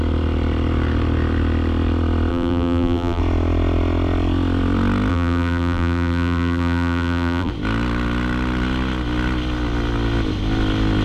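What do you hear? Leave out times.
Suzuki LTZ sport quad's single-cylinder four-stroke engine running hard at high revs.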